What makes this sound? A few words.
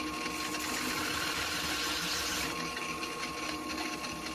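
wood lathe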